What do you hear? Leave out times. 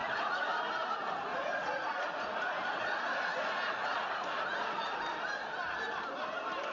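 Sitcom studio audience laughing, a sustained crowd laugh of many voices that holds at an even level throughout.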